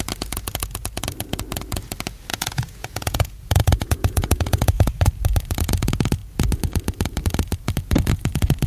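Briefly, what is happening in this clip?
Shards of broken glass handled close to the microphones, giving a dense run of small clicks, taps and scrapes as the pieces touch and rub.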